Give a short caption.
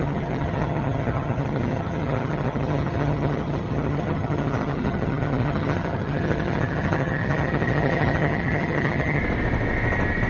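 Interior of a JR 203 series electric train's motor car.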